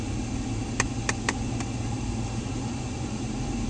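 A car engine running at a crawl in slow traffic, heard from inside the cabin as a steady low hum, with a handful of sharp irregular clicks in the first two seconds.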